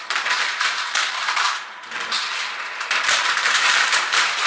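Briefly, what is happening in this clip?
Skittles candies dropped onto spinning fidget spinners in a plastic tray, making many quick, irregular clicks and rattles as the candies strike the spinners and the tray.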